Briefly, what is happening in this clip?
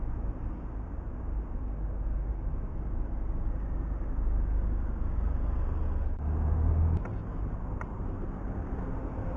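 Town-centre road traffic heard from the kerb: city buses driving past with a low, steady engine and road rumble.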